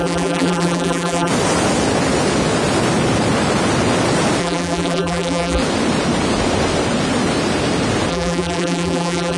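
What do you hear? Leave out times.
Wind rushing steadily across the microphone.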